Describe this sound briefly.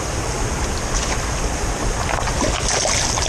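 Creek water running softly.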